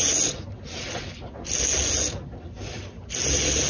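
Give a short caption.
Open-frame motor and gear drive of a Mehano-built HO-scale GP18 diesel mechanism running on the track after a tune-up. It makes a whir in short spurts that start and stop.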